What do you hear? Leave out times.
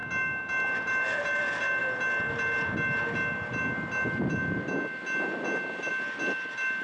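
A box truck drives off over the grade crossing.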